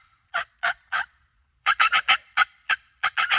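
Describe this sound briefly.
Hen turkey yelps on a hunter's turkey call, loud and close.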